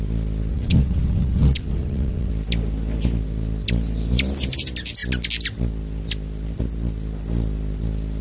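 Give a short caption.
Hummingbird hovering close, its wings making a steady low hum that swells and fades, with scattered short sharp chip notes.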